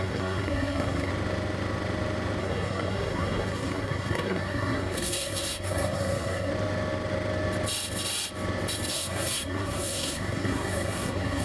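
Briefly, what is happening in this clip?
A long metal turning tool scraping plaster off a mould spinning on a turning wheel, in rough scraping spells over the wheel's steady motor hum.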